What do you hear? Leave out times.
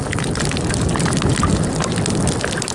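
Underwater recording of a living coral reef: a dense crackle of fish calls and clicks over a low wash of surface waves.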